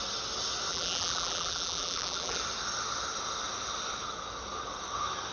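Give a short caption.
Ultrasonic dental scaler running steadily, a high whine with the hiss of its water spray, as its tip works tartar off the inner side of the lower front teeth.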